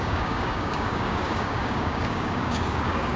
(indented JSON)
{
  "title": "Xindian District, New Taipei City - Small woods",
  "date": "2011-12-20 15:00:00",
  "description": "Small woods, Visitor, Traffic noise, Construction noise\nZoom H4n +Rode NT4",
  "latitude": "24.96",
  "longitude": "121.53",
  "altitude": "32",
  "timezone": "Asia/Taipei"
}